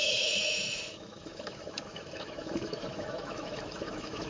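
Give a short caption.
Scuba diver breathing through a regulator underwater.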